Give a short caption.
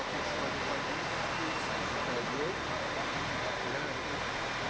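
A vehicle engine idling steadily, with a low pulsing rumble, under the chatter of a crowd.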